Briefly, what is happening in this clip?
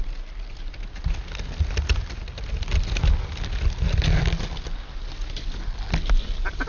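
Mallard quacking.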